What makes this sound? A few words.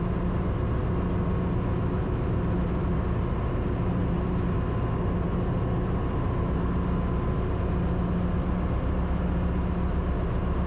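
engine room machinery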